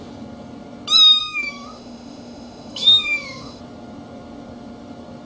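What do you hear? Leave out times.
Young kitten meowing.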